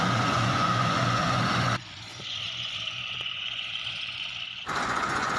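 Massey Ferguson 1035 DI tractors' three-cylinder diesel engines running hard under load in a tractor tug-of-war, with a pulsing low beat. About two seconds in the engine sound drops away abruptly to a quieter, steady high-pitched hum. A diesel tractor engine comes back in loudly near the end.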